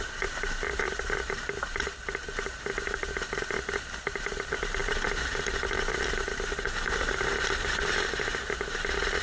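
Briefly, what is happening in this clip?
Honda NC750X parallel-twin engine running at low speed off-road, overlaid with frequent small knocks and rattles from the rough dirt track.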